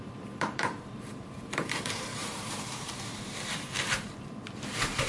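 Stainless steel apple slicer-corer pushed down through a whole apple: a couple of sharp clicks about half a second in as it is set on, then a crisp crunching for a couple of seconds as the blades cut through the flesh, and a cluster of sharp knocks near the end as it goes through onto the wooden cutting board.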